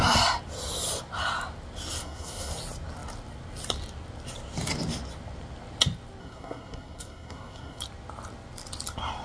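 Close-miked chewing and biting of food, irregular mouth sounds with a louder burst just after the start and a few sharp clicks.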